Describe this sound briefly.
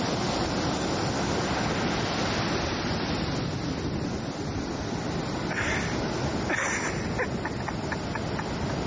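Ocean surf: waves breaking and washing in as a steady, heavy roar.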